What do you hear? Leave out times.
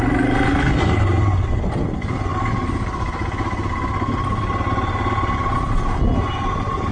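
Motorcycle engine running while riding along a town road, its note rising and falling with the throttle.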